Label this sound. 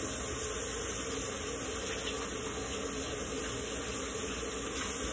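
water tap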